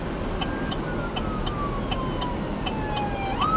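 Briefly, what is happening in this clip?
A police car's siren wailing.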